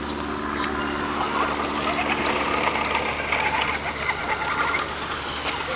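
Radio-controlled scale crawler's small electric motor and gearing whirring at low speed as it climbs, with its tyres scrabbling on loose soil. The steady low whir fades out about two seconds in.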